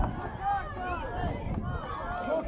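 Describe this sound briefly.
Crowd of spectators shouting and cheering, many men's voices overlapping throughout.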